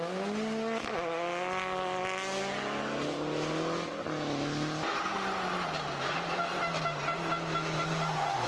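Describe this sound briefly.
Rally car engines revving hard over several passes, the pitch climbing through each gear and dropping back on lifts and shifts.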